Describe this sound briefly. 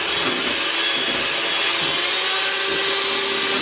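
Electric hand mixer (Hamilton Beach) running steadily, its beaters whipping instant coffee, sugar and hot water into a thick meringue-like foam.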